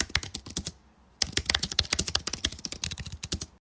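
Computer keyboard being typed on: a quick run of keystrokes with a brief pause about a second in, then a second run that stops abruptly near the end.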